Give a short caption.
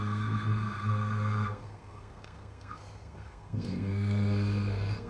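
Imitated engine rumble for a toy Lego loader-tractor as it works.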